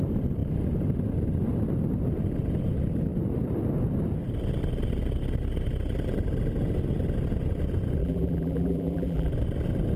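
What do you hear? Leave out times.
Paramotor engine running steadily in flight, a loud, even drone that holds constant throughout.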